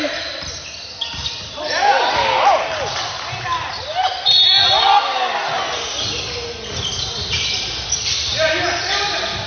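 Basketball game in a large gym: a ball dribbling on the hardwood court, with players and spectators shouting in short bursts, echoing in the hall.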